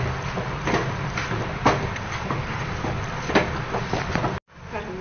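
Flat spatula stirring and scraping a thick, hot Mysore pak mixture of gram flour, sugar and ghee in a nonstick pan, with irregular knocks of the spatula against the pan. The sound cuts out for a moment near the end.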